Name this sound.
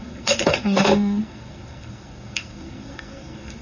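clicks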